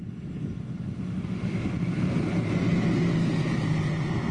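Electric locomotive, a Siemens Vectron running light, passing close by: rumble of wheels on the rails with a low hum and a high whine that sinks slightly in pitch. It grows louder to a peak about three seconds in.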